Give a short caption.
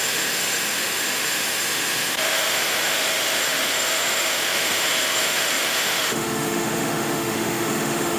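Antonov An-148's twin D-436-148 turbofan engines running at low taxi power: a loud steady rush with a high whine over it. The sound changes abruptly several times.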